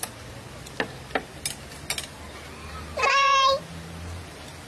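A few light clicks of chopsticks and spoons on plates, then a cat meows once, loud and high, for about half a second.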